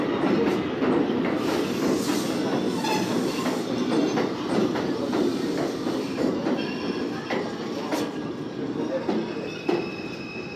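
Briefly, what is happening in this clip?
R142 subway train running past the platform, its steel wheels rumbling on the rails, with high-pitched wheel squeals several times.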